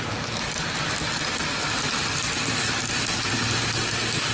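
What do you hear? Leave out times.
Model trains running on the layout.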